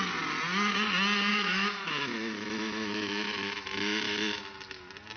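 Honda CR85R single-cylinder two-stroke dirt bike engine revving high, with a brief dip about half a second in and a drop to a lower note about two seconds in. The engine gets quieter near the end.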